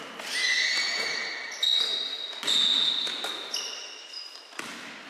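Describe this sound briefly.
Basketball bouncing on a sports-hall floor as it is dribbled up the court.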